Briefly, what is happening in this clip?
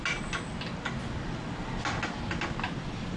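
Light, irregular clicks and taps from a small hand ratchet working the mounting bolts of a plastic Givi monolock trunk base plate.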